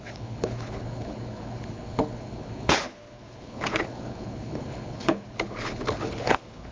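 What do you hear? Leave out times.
Irregular runs of sharp clicks and clacks from the action of a Mauser SR airsoft sniper rifle being worked by hand, in clusters with short pauses between them.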